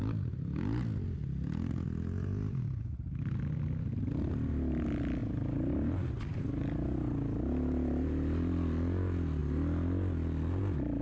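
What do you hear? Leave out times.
Enduro motorcycle engine running while riding off-road, its pitch rising and falling as the throttle is worked.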